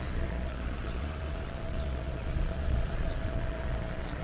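Steady low motor rumble with a faint constant whine above it.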